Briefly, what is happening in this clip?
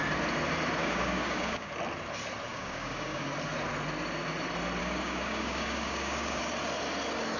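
LNG-powered 1994 WhiteGMC WX-64 garbage truck with an Amrep rail-arm automated side loader, its engine revving up and down several times while the hydraulic arm picks up and empties a cart. Several short, sharp air-brake hisses come in between.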